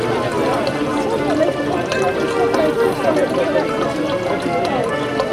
Stare Miasto, Warszawa, Pologne - Fontanna warszawskiej Syrenki
Fontanna warszawskiej Syrenki w Rynek Starego Miasta